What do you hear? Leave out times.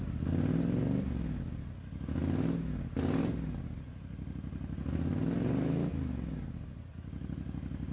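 Polaris Scrambler 850 ATV's 850 cc parallel-twin engine running through a Big Gun slip-on exhaust.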